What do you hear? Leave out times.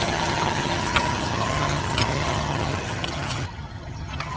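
Outdoor street ambience with traffic: a steady low vehicle rumble and road noise, with scattered small clicks.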